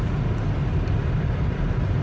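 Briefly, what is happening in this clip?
Steady low rumble of a vehicle, heard from inside a van's cabin, with a few faint clicks over it.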